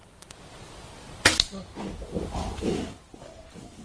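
A single sharp, very loud shot at a black bear about one and a half seconds in, followed by about a second and a half of low, rough sounds.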